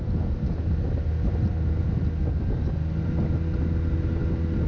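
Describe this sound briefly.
Outboard motor of a small flat-bottomed boat running steadily at speed. Water rushes past the hull and wind buffets the microphone.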